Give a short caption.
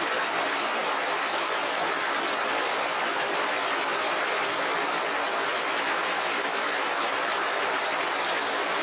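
Small shallow stream running over rocks and stones.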